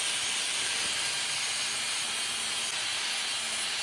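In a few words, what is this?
angle grinder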